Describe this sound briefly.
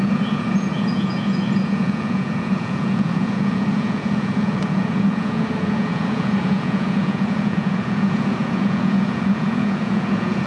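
Propane burner of a metal-melting furnace running with a steady roar.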